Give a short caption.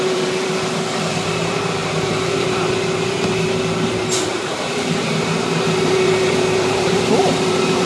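Diesel engines of road-paving machinery, a semi-tractor with a dump trailer and an asphalt paver, running steadily as a constant hum with a steady tone.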